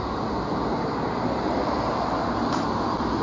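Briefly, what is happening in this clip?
A road vehicle going by on a street.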